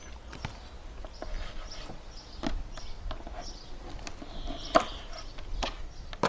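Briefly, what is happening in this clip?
Kitchen knife cutting raw quail on a wooden cutting board.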